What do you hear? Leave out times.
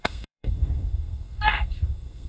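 Wind rumbling on the microphone.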